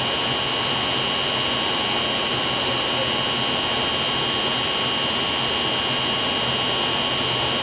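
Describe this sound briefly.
Steady machine noise: an even rushing hum with a high, unchanging whine over it.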